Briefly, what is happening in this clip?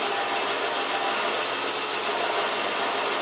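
Small metal lathe running steadily while a parting blade is fed by hand into the spinning stock to cut it off.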